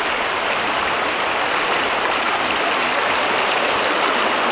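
Creek water running steadily over rocks, an even rushing sound.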